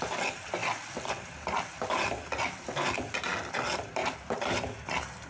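Masala paste sizzling as it fries in oil in a kadhai, with a spatula stirring and scraping the pan about two or three times a second. This is the bhuna stage, where the raw onion paste is fried down until the oil separates.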